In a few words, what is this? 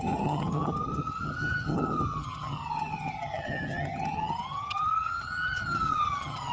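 fire engine siren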